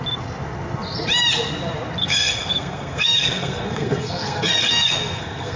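A parrot gives loud, clear calls about once a second, each a short note that rises and falls, the last a quick double call. Fainter high chirps from other birds sound in the background.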